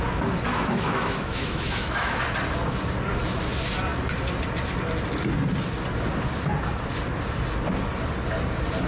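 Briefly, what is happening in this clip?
Stiff-bristled deck brush scrubbing a wet kitchen floor.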